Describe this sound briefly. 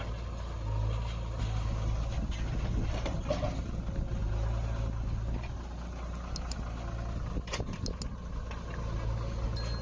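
JCB 3DX backhoe loader's diesel engine working its digger arm, the engine note rising and falling with the hydraulic load.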